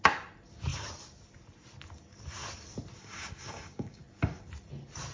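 Hands mixing water into a buttery flour dough in a bowl: a sharp knock about a quarter second in, then repeated soft rubbing and squishing strokes.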